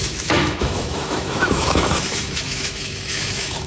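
Handling noise: a light knock about half a second in, then soft rustling and small clicks as a vintage Kenner Super Powers plastic action figure is lifted out of a cardboard box and turned in the hands.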